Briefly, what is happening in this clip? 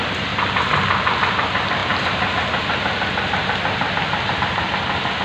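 Steady rain hiss.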